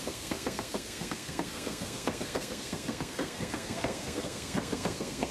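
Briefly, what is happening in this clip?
CNJ 113, a 0-6-0 steam locomotive, sounds its chime whistle as it passes: a short blast.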